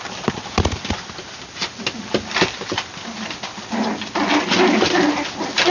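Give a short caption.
Zuchon puppies play-fighting.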